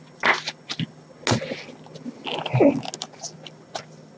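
Trading cards being handled in gloved hands: a few faint sharp clicks, two louder ones about a second and one and a half seconds in, with soft rustling around two and a half seconds in.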